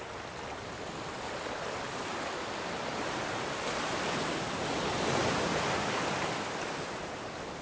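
Sea surf breaking and washing around rocks, a steady rushing that swells to its loudest a little past the middle, then fades out near the end.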